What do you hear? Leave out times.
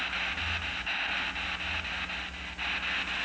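P-SB7 spirit box sweeping the FM band: radio static chopped into rapid regular steps as it skips from station to station.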